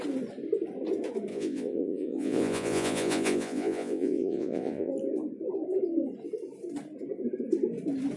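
A flock of domestic pigeons cooing together, many overlapping calls throughout. A short rustling burst with clicks comes about two and a half seconds in.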